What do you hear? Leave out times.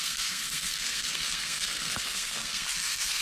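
Floured northern pike nuggets sizzling in oil in a cast iron pan over an open wood fire, a steady frying hiss with a few sharp pops.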